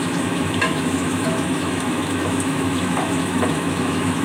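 Batter-coated bok phool (Sesbania flower) fritters sizzling steadily in hot refined oil in a kadai over a medium gas flame, with a light click about half a second in.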